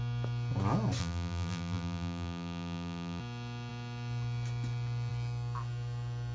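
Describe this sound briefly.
Small sonic cleaner, its tank filled with distilled water, running with a steady electric hum from its vibrator.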